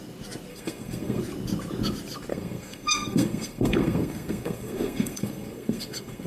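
Marker pen writing on a whiteboard: short, irregular scratching strokes, with a brief high squeak about three seconds in.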